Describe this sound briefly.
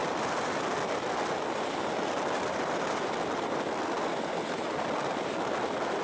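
EN57 electric multiple unit running at speed: a loud, steady rush of air and wheel-on-rail rolling noise.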